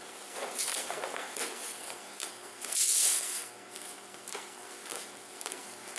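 A martial artist's movements and breath during a solo run-through of a kenpo technique. There are a few short swishing noises, with one loud hiss lasting about half a second, about three seconds in.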